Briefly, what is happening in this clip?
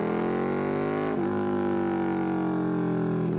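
KTM 1290 R Super Duke's V-twin engine through a LeoVince LV-10 slip-on exhaust.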